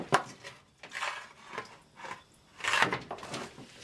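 Kitchen handling sounds: a few sharp knocks, then short crinkly rustles as pork spare ribs are moved about in a foil-lined baking pan.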